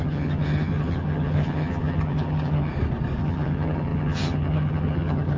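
Boat engine running steadily, a low rumble, while the boat follows a large hooked fish.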